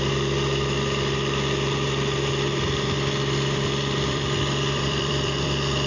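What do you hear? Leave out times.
Engine running at a constant speed.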